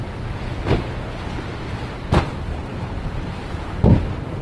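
Jeanneau motorboat running through choppy water: a low steady engine drone under wind noise, with the hull slapping down on the waves three times, about every second and a half, the last slap the loudest.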